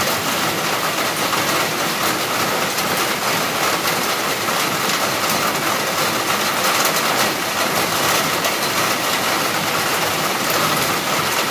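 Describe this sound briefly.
Heavy rain falling steadily, a constant even downpour noise with no distinct thunder claps.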